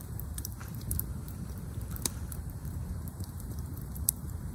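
Wood campfire crackling: scattered sharp pops and snaps, with two louder pops about two and four seconds in, over a faint low rumble.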